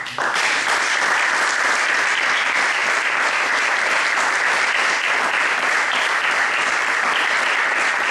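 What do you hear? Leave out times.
Audience applause breaking out: a few scattered first claps.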